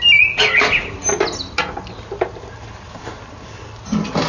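Short, high chirping notes in the first half second, then a few light clicks and knocks.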